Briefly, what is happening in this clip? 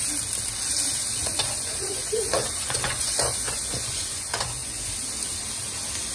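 Chopped shallots, curry leaves and green chillies sizzling in hot oil in an aluminium kadai, frying with whole fennel, cloves and cinnamon. A metal spatula scrapes and taps against the pan again and again as they are stirred.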